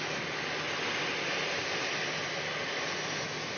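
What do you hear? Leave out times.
Turbofan engines of an Edelweiss Air wide-body airliner running at low taxi power.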